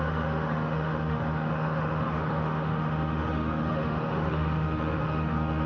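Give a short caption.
Cessna 172Q Cutlass's four-cylinder engine and propeller droning steadily in flight, heard inside the cabin.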